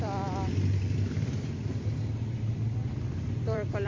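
Steady low rumble of street traffic, with a short voice just after the start and speech beginning near the end.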